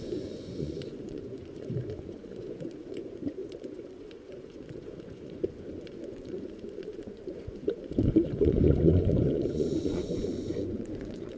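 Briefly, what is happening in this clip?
Scuba diver breathing through a regulator, heard underwater.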